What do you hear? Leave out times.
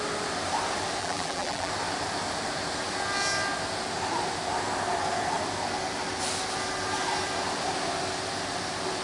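5-axis CNC working centre machining solid wood: the spindle and cutting tool run steadily through the wood.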